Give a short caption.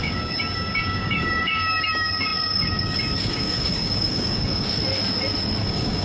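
Rhaetian Railway Bernina Express train running, heard from a carriage window: a steady rumble of wheels on track.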